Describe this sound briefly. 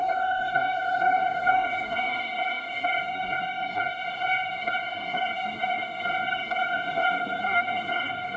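A Japanese level-crossing warning bell ringing steadily with a regular pulsing ding.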